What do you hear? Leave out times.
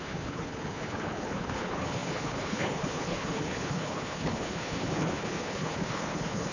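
Sawmill timber docking line running: a steady mechanical rumble of roller and chain conveyors, with a few sharper clanks.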